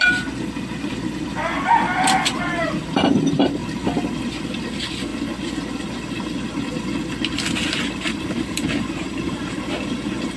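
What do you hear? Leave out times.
Metal spatula knocking and scraping in a wok as pork adobo simmers in its sauce.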